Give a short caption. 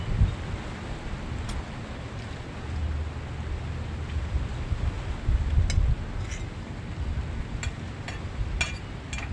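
Metal spoons clinking and scraping against plates as people eat, in scattered short clicks over a steady low background noise.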